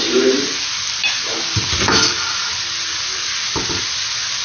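A steel spoon stirring cooked chana pulao in a steel pot, with a soft steady hiss and a few sharp metal-on-metal clinks of spoon against pot, the loudest about two seconds in.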